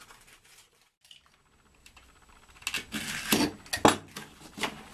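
Clicks and crackles of peel-and-stick edge strips being handled: backing paper peeled off and strips pressed down onto a plywood subfloor. The sounds are faint and sparse at first, with a near-quiet gap, then come thicker and louder from about three seconds in.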